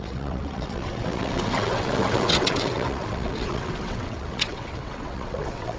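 Wind and surf noise at the shoreline, over a steady low hum, with two short sharp clicks partway through.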